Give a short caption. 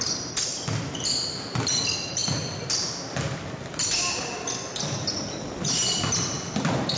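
Basketball being dribbled and passed on a hardwood gym floor, with repeated knocks of the ball and many short, high squeaks of sneakers as players cut and stop.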